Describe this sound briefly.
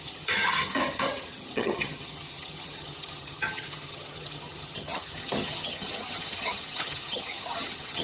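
Sliced onions and crushed ginger-garlic sizzling in hot oil in a metal kadai, with a metal spatula scraping and clinking against the pan.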